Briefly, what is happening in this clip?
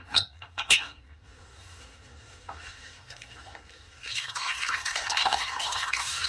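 A few sharp clicks.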